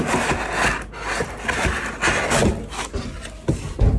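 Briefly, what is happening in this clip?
Objects being handled and moved: irregular rubbing and scraping with several sharp knocks.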